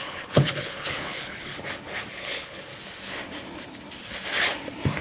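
A spurtle stirring and scraping softened cream cheese and ranch seasoning in a mixing bowl: faint soft scraping and squishing, with a short knock against the bowl about half a second in and two more near the end.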